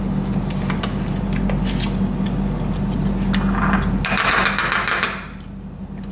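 A rapid bell-like ringing, a quick run of evenly spaced high strokes lasting about a second, near the middle, over a steady low hum.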